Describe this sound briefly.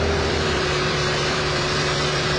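Diamond DA40 light aircraft's piston engine and propeller droning steadily in cruise, heard inside the cabin over a rush of air noise.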